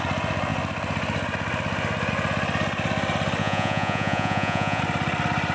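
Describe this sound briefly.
Two-wheel power tiller's single-cylinder diesel engine running steadily as the tiller churns through wet paddy mud.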